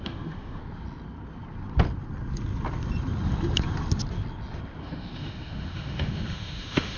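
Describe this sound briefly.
Boat engine running steadily, a low rumble, with three sharp knocks spread through.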